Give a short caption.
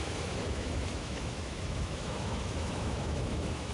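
An arriving thunderstorm: a steady rush of wind and rain with low rumbling underneath, swelling and easing a little now and then.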